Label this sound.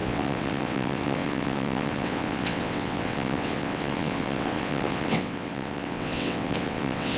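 hand tool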